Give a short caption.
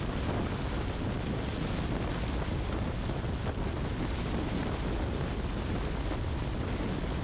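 Steady wind and road noise of a car travelling at expressway speed on a rainy day, a dense, unbroken rush that is heaviest in the low end.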